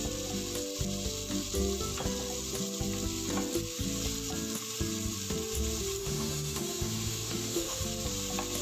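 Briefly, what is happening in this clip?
Pork, mushrooms and garlic sizzling in oil in a frying pan, with a steady frying hiss. A wooden spatula stirs and scrapes them, with a few light knocks on the pan.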